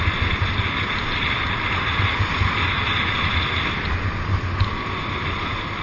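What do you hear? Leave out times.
A bicycle coasting fast down a wet paved road: wind rushing over the camera microphone and tyre hiss on the wet asphalt.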